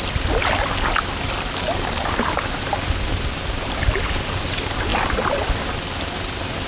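Small splashes and drips of water around a kayak on a river, scattered and irregular over a steady water wash, with a low rumble underneath.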